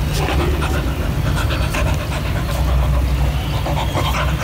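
Black Labrador dog panting, a quick run of short breaths.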